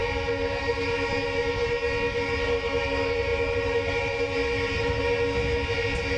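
Train horn held in one long, steady blast over the low rumble of the moving train.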